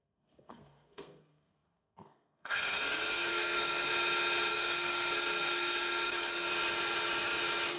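Cordless rotary hammer with a dust-extraction attachment drilling into ceramic wall tile in drill-only mode, without hammering. A few light handling clicks come first; then, close to two and a half seconds in, the motor starts suddenly with a steady high whine, runs for about five seconds, and eases off near the end.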